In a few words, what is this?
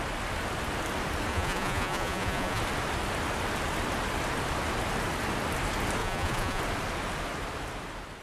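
hiss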